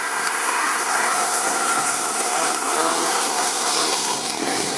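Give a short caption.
Toyan FS-S100 four-stroke single-cylinder overhead-cam engine in an RC crawler running under throttle, its pitch rising and falling as it revs.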